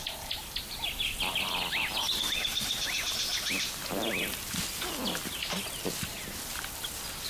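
Birds calling in the bush: a quick run of high ticks, then a string of short rising-and-falling chirps at about three a second, with a few scattered lower calls after.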